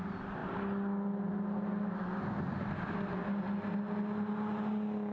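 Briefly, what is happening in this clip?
Infiniti G35 coupe's 3.5-litre V6 engine and exhaust running at steady high revs as the car is driven.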